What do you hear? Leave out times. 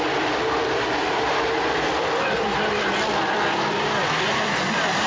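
A pack of dirt Super Late Model race cars at racing speed around the oval, their V8 engines running loud and continuous. The engine pitch rises and falls as the cars go down the straights and through the turns.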